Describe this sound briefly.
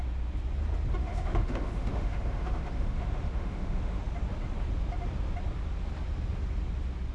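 Ram Power Wagon pickup driving along a rough dirt track, heard from inside the cab: a steady low rumble of engine and tyres with scattered small knocks and rattles.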